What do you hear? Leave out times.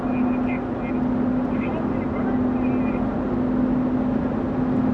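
Cabin noise of a car driving at highway speed: a steady rush of road and wind noise with a steady low drone underneath.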